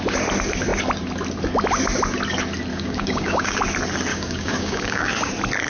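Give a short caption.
Liquid pouring and bubbling through laboratory glassware.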